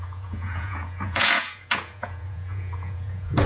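Steady low electrical hum in the recording, broken by a loud, sharp knock about a second in and a smaller one half a second later.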